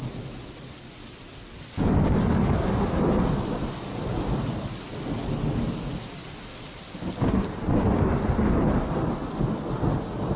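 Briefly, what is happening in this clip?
Four thunderclaps in a thunderstorm, each a sudden crack that rolls into a long, low rumble.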